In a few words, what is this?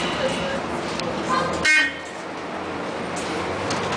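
car horn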